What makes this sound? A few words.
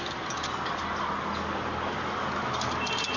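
car horn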